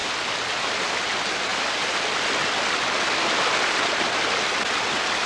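Shallow creek water running over stones: a steady, even rush of water.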